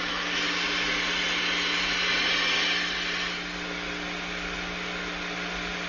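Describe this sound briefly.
Gas-fired Scotch marine steam boiler's burner and fan running steadily during a cold start.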